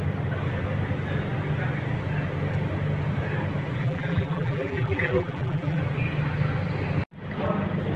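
Steady low hum with a rushing background: the running drone of kitchen equipment. It cuts out for a moment near the end.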